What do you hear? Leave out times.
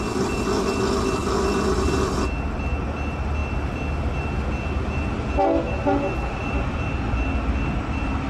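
Diesel-hauled BNSF freight train approaching and passing: the locomotive's engine drone grows louder throughout.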